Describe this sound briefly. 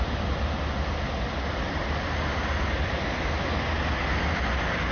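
Steady road traffic noise.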